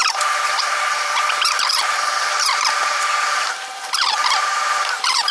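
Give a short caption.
Short swishing, rustling strokes as the satin lining of a mink coat is smoothed by hand and pressed with an iron, many of them falling in pitch. A steady faint hum runs underneath.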